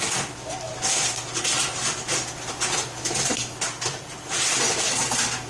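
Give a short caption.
Irregular rustling and brushing, many short bursts one after another, from hands moving and touching each other and the clothing close to the microphone while signing, over a steady low electrical hum.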